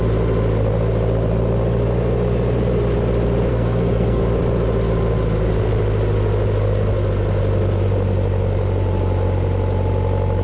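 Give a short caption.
Deutz-Fahr Agroplus 95 tractor's diesel engine running steadily under way at road speed, loud and close, with a thin whine above the engine note.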